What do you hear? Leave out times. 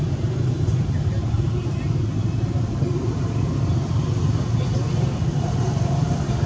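A motor running steadily in a low, even drone.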